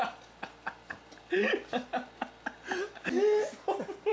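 Men laughing in a string of short laughs and chuckles, the loudest about one and a half seconds in.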